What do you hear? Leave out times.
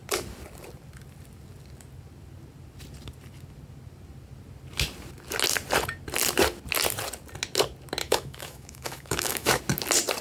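Soft slime being squeezed and pressed by hand, giving sharp clicks and pops as trapped air escapes.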